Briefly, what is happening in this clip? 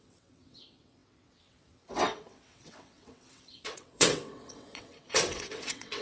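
Loose steel saw chain clinking and rattling as it is handled and untangled, its links knocking against each other and the workbench.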